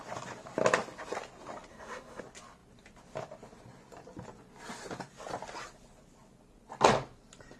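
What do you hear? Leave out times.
Irregular clicks, knocks and light rustles of things being handled, in a small room.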